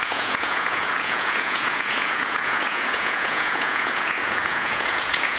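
Audience applauding: steady clapping from a roomful of people.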